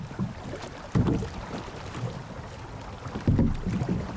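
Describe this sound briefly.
Kayak paddles dipping and splashing while the TuckTec folding kayaks' plastic hulls swish through calm river water, with irregular gusts of wind on the microphone.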